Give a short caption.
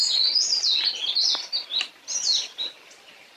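A small songbird singing.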